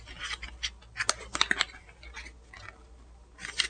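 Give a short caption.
Small cardboard product box being handled and opened, and a round plastic compact slid out of it: a series of short scrapes and rustles.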